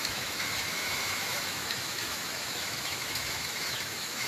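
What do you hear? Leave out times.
Wind through a bamboo grove: the leaves rustle steadily, with scattered short high-pitched squeaks and an occasional sharp crack from the stems.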